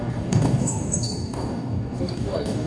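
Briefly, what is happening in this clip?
Pickleball rally: solid paddles knocking the hollow plastic ball back and forth in a string of sharp pops, with shoes squeaking briefly on the hardwood floor. The hits echo in the large gym hall.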